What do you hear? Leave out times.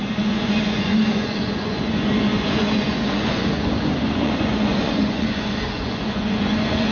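Freight train rolling past on the rails: a continuous steady rumble of wheels and cars, with a steady low hum underneath.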